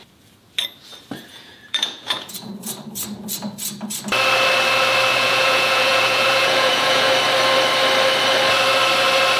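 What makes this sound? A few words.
lathe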